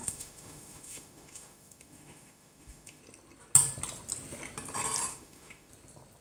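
Metal spoon clinking and scraping against a ceramic bowl while scooping food. Faint clicks come first, then a sudden louder stretch of scraping about three and a half seconds in that lasts roughly two seconds.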